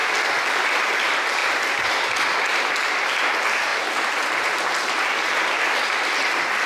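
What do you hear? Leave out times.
Audience applauding.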